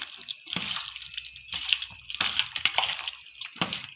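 A bare hand squeezing and turning raw chicken pieces in a wet spice marinade in a steel bowl: irregular wet squelches and slaps.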